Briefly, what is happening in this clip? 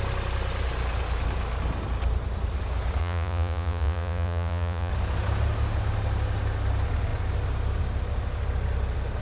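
Vintage tractor engine running steadily while it pulls a mounted plough through the soil.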